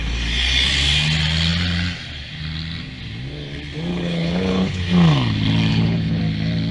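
Off-road racing buggy engines revving on a muddy track. The engine pitch climbs and falls as the throttle opens and closes, with a quick drop in revs about five seconds in as the nearer buggy comes up the course.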